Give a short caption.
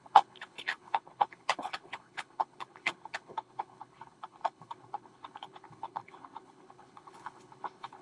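Close-miked wet mouth sounds of someone chewing clay.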